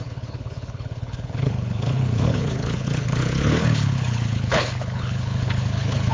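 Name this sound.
motorcycle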